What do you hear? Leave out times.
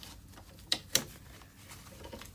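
Adhesive tape being peeled off a foam packing wrap, with the foam sheet crinkling and a few sharp crackles.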